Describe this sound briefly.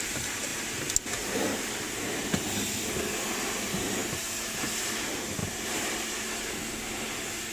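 A steady background hum and hiss, with a few short plastic clicks and knocks as wiring connectors are handled under a car dashboard.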